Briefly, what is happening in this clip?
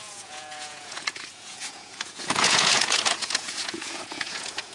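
Rustling and crackling as figs are handled and sorted in plastic crates lined with paper.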